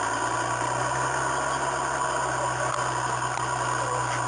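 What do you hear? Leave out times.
Nissan GQ Patrol's engine running steadily at low revs on a steep rock climb.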